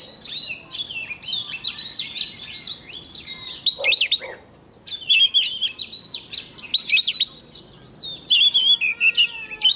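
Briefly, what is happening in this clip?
White-rumped shama singing a long, rapid run of varied high-pitched phrases, broken by a few short pauses.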